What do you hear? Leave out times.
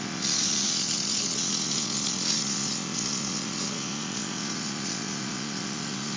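Luminess Air airbrush compressor humming steadily.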